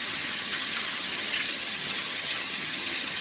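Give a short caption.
Sliced shallots frying in oil in a frying pan, a steady sizzle with faint scattered crackles.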